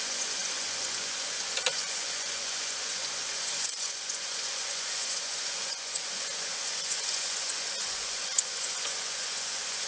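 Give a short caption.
Moong dal pakodas deep-frying in hot oil in a wide pan: a steady sizzle with scattered crackles and pops as spoonfuls of batter are dropped in.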